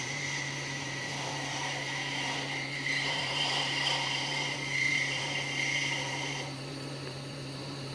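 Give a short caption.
Wood lathe running with a steady low hum while a small carbide-tipped Easy Wood pin-turning tool takes a light scraping cut on a spinning finial.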